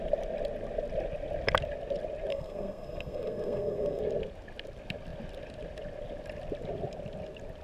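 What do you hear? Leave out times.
Underwater sound through a GoPro's waterproof housing.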